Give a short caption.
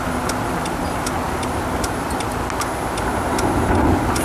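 Steady outdoor background noise.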